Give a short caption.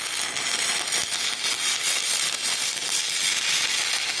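Stick-welding arc from an Everlast 256Si at 200 amps burning a 3/16-inch 7024 electrode: a steady crackling hiss with spatter. The arc runs on without the machine cutting out.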